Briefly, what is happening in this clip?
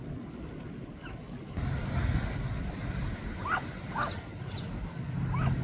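Harbour water and wind noise on the microphone with a boat's low engine hum.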